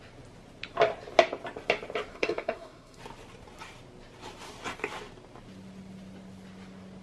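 A sanded plastic engine-bay cover handled and wiped down with a microfiber towel: a quick cluster of knocks and scuffs of hard plastic against a glass desktop, then a few lighter ones. A faint steady hum comes in near the end.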